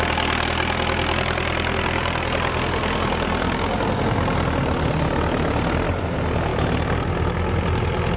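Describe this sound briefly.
Belarus 1025 tractor's turbocharged diesel running steadily under load as it pulls a tillage implement through dry soil.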